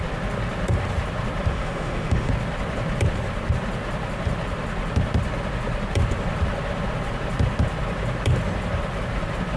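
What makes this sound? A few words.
computer keyboard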